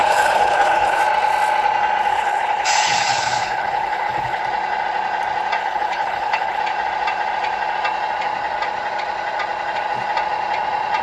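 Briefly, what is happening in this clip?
Tamiya MFC-01 sound unit in a 1/14-scale Scania R620 model truck playing a simulated diesel truck engine through its small speaker.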